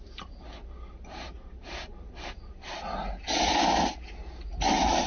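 A person eating a cup of spicy instant noodles with chopsticks: soft chewing and lip-smacking clicks, then two long, loud slurps of noodles in the second half.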